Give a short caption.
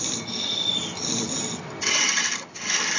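Wood being turned on a lathe: a tool scraping the spinning wood with a steady hissing rasp that breaks off and starts again many times.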